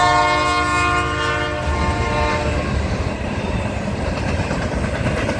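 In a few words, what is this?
freight train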